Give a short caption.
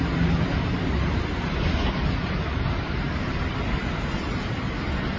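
Steady road traffic noise: engines of cars, trucks and buses idling and passing.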